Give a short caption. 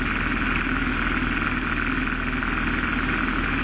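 Single-engine propeller aircraft in cruising flight, heard from inside the cockpit: a loud, steady engine and propeller drone that dips briefly a few times.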